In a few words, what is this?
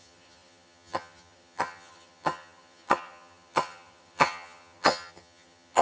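wood striking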